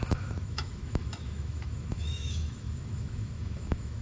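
Engine oil dipstick being drawn out of its tube and handled: a handful of light, sharp clicks and ticks, spread over the first second and a half with one more near the end, over a low steady hum.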